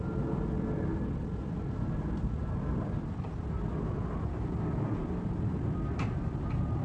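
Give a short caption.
A steady low rumble, with a few faint sharp clicks from work on a wooden cabinet.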